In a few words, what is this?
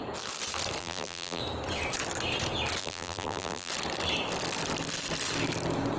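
plastic packaging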